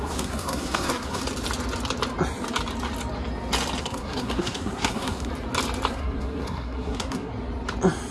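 Scattered light clicks and knocks of items being handled on a kitchen counter, over a steady low hum, with one sharper knock about seven and a half seconds in.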